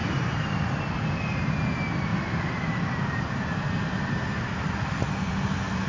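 Turbofan engines of an Embraer E175 regional jet (GE CF34) running as the jet moves along the runway: a steady low rumble with a thin whine that slowly falls in pitch.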